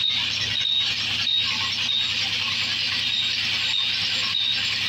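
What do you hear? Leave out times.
Large wheeled band saw running and cutting through log sections.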